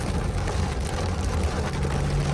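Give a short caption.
Heavy rain beating on a car's roof and windshield, a dense, steady hiss of drops, heard from inside the car over the low hum of the car driving.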